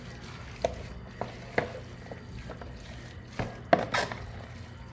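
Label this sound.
dishes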